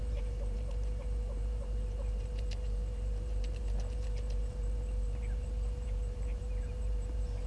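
Steady low electrical hum with a thin constant whine, the kind picked up by a remote outdoor camera's audio. A few faint, sharp high clicks come about three seconds in, then a quick run of them around four seconds.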